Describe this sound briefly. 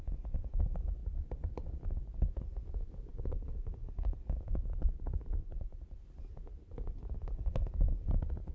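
Soft spiky rubber puffer ball squeezed and rubbed right against a microphone.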